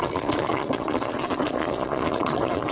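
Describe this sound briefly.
Pot of sinigang broth boiling on the stove: a steady, dense bubbling full of small pops.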